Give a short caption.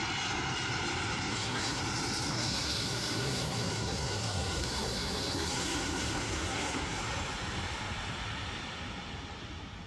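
Boeing 767 jet airliner on final approach.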